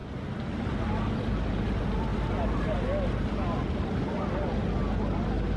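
Steady outdoor background noise, a constant low rumble and hiss, with faint distant voices in it.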